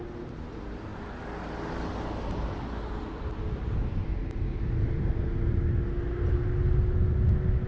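A car driving along a road: steady engine hum with road and wind noise, growing louder toward the end.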